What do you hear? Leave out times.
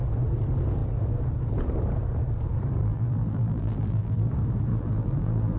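Motorcycle engine running steadily at trail-riding pace, a constant low drone with no pauses, with some wind on the microphone.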